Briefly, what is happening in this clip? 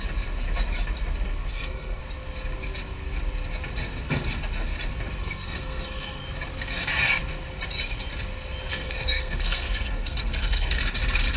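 Hyundai Robex 220LC-9A tracked excavator travelling on its steel crawler tracks, the track links scraping and rattling over the engine's running, growing steadily louder as the machine approaches.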